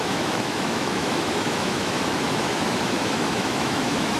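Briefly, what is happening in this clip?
Floodwater pouring over a dam spillway and crashing into the churning white water below: a loud, steady rush of water from a dam overflowing in flood.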